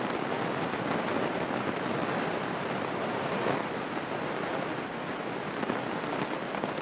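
Steady cabin noise of a single-engine light airplane rolling out on the runway after landing, engine and propeller at low power, an even rushing sound with no distinct tone.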